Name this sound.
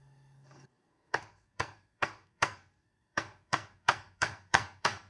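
hammer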